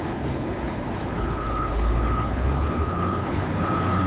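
Background noise with a low distant engine rumble that swells about two seconds in. A steady high tone comes in partway through, and faint short high chirps repeat evenly.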